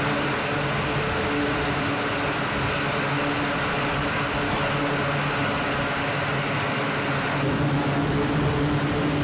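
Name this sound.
engine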